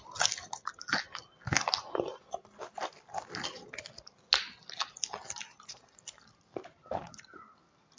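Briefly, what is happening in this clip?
A person chewing and biting mouthfuls of puri, sabzi and crisp fried papad close to a clip-on microphone: a continuous run of crunches and wet chewing.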